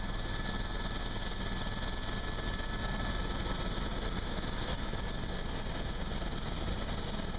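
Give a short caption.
Helicopter in steady flight heard from inside the cabin: a constant low drone of rotor and engine, with a thin steady high whine over it.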